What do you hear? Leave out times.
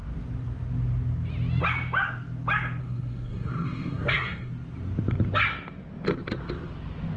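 A dog barking over and over in short runs of two or three barks.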